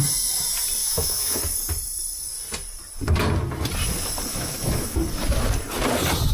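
Scattered knocks and clunks of a vehicle door being handled, ending in a heavy low thump as it shuts near the end.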